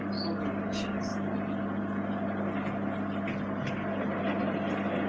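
Samsung Eco Bubble WW90J5456FX front-loading washing machine mid-wash: the drum tumbling the wet load, with water and suds sloshing over a steady motor hum.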